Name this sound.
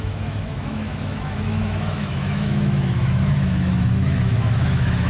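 engine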